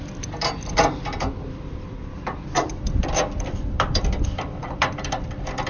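Pipe wrench turning a steel turnbuckle on a flex-wing rotary cutter's rear linkage, adjusting it to level the cutter's tongue: irregular metallic clicks and clanks, about a dozen, as the wrench grips and the threaded turnbuckle turns.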